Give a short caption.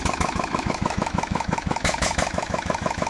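A 16 HP Petter diesel engine running steadily at idle with an even, rapid train of firing beats.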